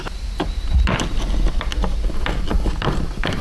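Irregular clicks and light knocks of small hardware being handled and fitted: a nut and tie-down eyelet going onto a kayak track adapter, the nut added as a spacer.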